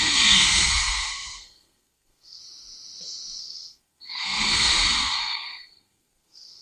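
A woman's slow, audible breathing: two long, louder breaths, about a second and four seconds in, alternate with two softer ones.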